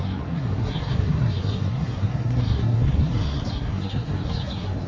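Birds chirping in short repeated high calls over a steady low hum.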